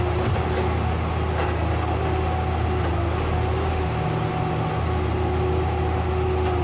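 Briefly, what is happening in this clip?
Barko 595ML knuckleboom loader and CSI DL 4400 slasher saw running steadily.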